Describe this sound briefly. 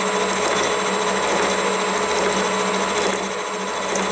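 Gear hob cutting teeth along a metal gear blank on a milling machine set up for hobbing: the machine runs steadily under the cut, a loud even hum with a few whining tones over it and a soft, regular low pulse beneath.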